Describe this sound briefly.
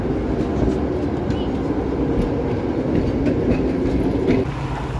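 Vintage tram running along street track towards the listener.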